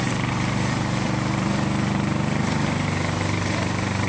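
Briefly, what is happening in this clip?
Gasoline engine of a tracked remote-control crawler lawn mower running steadily while it mows through dry grass and brush.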